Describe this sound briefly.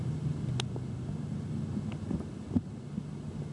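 Steady low underwater rumble and hum, heard muffled through a submerged camera's waterproof housing in river water, with faint scattered clicks.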